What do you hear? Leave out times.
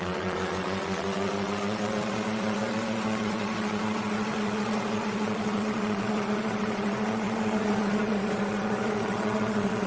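Paramotor trike's engine and propeller throttled up from idle.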